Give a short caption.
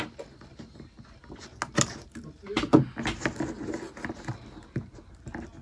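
Small parts of an opened iPod being handled on a desk: light clicks, taps and rubbing as the hard drive in its rubber bumper is lifted off the logic board and set down.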